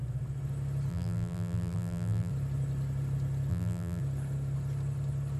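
Pickup truck engine idling, a steady low hum.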